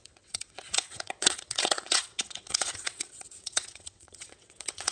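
Foil booster-pack wrapper crinkling and crackling in irregular clusters as fingers pull at its crimped seal, which does not give way.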